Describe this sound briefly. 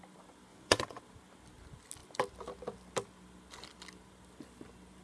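Colouring on paper with wax crayons: scattered scratchy strokes, taps and clicks as the crayons are worked and picked up or set down on the table.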